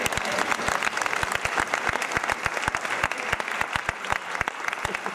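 An audience applauding, many hands clapping at once in a dense, unbroken run.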